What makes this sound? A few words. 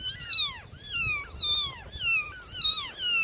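kitten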